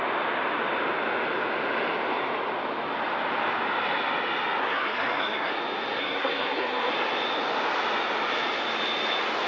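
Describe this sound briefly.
Four Allison T56 turboprop engines of a C-130 Hercules on landing approach.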